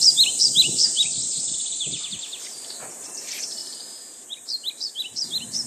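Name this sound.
bird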